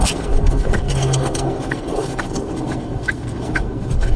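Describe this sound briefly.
A C-clamp's screw being wound in against a front brake caliper, pushing the piston back into its bore, with scattered light metallic clicks and ticks from the clamp handle and threads.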